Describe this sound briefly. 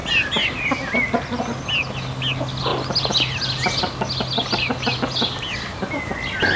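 Young gamefowl chickens and chicks peeping with many short, high chirps.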